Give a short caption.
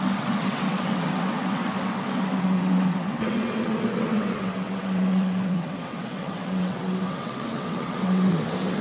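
Boat engines droning steadily off-camera, their pitch shifting now and then, over a wash of wind and choppy water.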